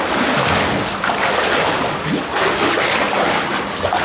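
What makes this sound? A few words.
swimming splashes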